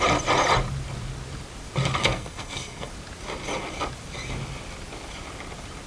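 Radio-controlled rock crawler's motor and gears whirring in four short throttle bursts as the truck creeps forward; the first burst is the longest and loudest, about a second.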